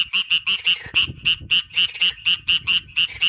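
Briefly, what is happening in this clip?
Frog calling.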